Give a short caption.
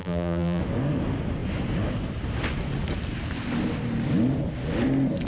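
Jet ski engine running hard at speed, its pitch rising and falling several times.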